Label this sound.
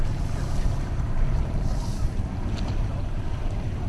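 wind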